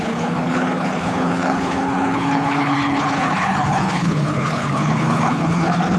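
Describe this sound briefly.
Turbocharged Honda Civic drift car's engine revving hard, its pitch climbing and dropping again and again, with tyres squealing and skidding as it drifts.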